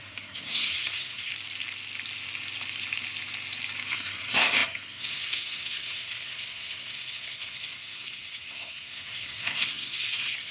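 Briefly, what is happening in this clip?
Potato chunks sizzling in hot refined vegetable oil in a metal kadai.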